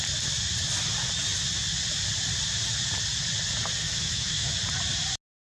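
Steady high-pitched drone of an insect chorus, with a low rumble underneath. The sound cuts out completely for about half a second near the end.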